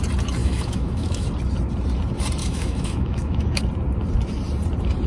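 Steady low rumble inside a parked vehicle's cabin, with a few faint clicks and crinkles of tin-foil wrapping as a taco is handled and eaten.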